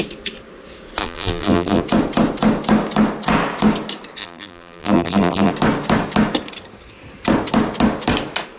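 A screwdriver tapped with a rubber mallet to drive an old crankshaft seal out of an aluminium crankcase. The taps come quick and sharp, several a second, in three runs with short pauses between.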